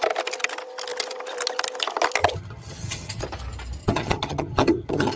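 Rapid clicking and crackling of gloved hands working plastic wiring connectors and harness clips on a Tesla Model 3 battery pack, over a steady faint hum. About two seconds in, the sound changes abruptly to a low drone with a few scattered knocks.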